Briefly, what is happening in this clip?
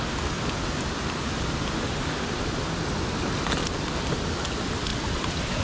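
Steady rushing of mountain stream water falling through a rocky gorge.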